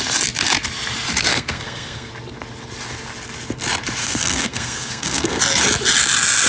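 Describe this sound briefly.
Scissors cutting heavyweight gift wrap.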